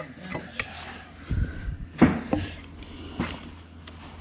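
Light knocks, clunks and scrapes of the air-filter box lid being set and pressed into place over the carburettor in a Vespa PX engine bay, a few sharper clunks between about one and a half and three and a half seconds in.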